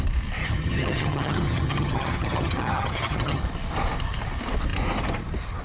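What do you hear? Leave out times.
Downhill mountain bike rolling over rock and dirt: a steady rush of tyre and trail noise with the chain and frame rattling and frequent knocks from impacts.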